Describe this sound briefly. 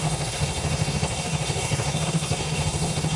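Yamaha RX King's two-stroke single-cylinder engine idling steadily through an aftermarket Creampie PDK exhaust, with no revving.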